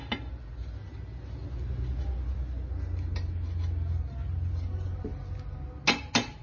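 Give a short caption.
Steel parts clinking and clanking against a steel plate as a flat bar and a steel bending holder are handled on a homemade bending jig.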